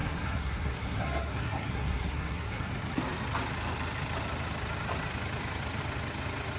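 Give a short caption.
Steady low mechanical rumble in a covered loading bay.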